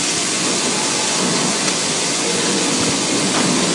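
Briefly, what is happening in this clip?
Steady low hiss of room tone.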